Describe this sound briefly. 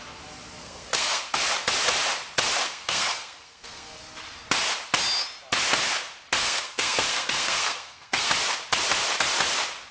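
Handgun shots fired rapidly in quick pairs and strings during a practical-shooting stage run, many shots in all.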